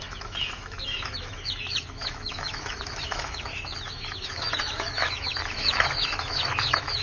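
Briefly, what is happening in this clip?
A brood of newly hatched bantam chicks peeping together.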